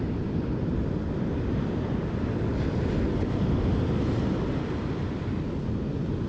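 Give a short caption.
Ocean surf breaking and washing up the beach, with wind buffeting the microphone: a steady rushing that swells and eases.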